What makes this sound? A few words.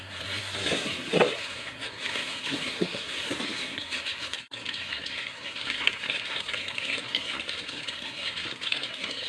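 water tap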